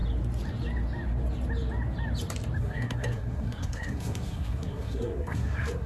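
Birds chirping outdoors: a run of short, quick high chirps, several a second, with a lower note repeating now and then. Under them is a steady low rumble and a few soft clicks.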